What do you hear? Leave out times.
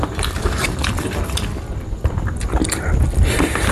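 A person chewing mouthfuls of rice and cabbage curry while fingers mix rice on a steel plate: many short, irregular clicks.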